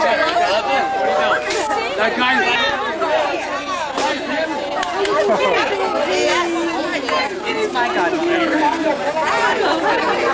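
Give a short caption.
Several people talking over one another, an unbroken mix of chatter.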